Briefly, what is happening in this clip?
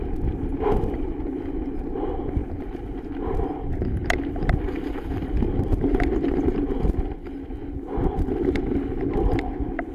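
Norco Range 7.1 mountain bike riding down dirt singletrack.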